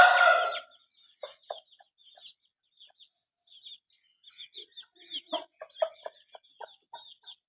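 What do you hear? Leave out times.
Chickens.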